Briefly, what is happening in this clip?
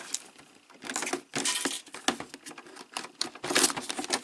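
Cardboard-and-plastic action-figure window box being opened by hand: scattered scrapes and clicks.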